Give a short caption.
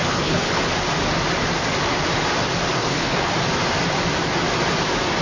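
Hurricane-force wind howling with driving rain: a loud, dense, unbroken rush.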